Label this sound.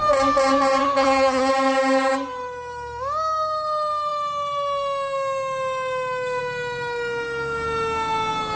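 fire engine siren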